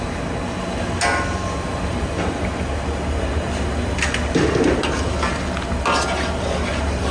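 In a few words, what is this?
ladle stirring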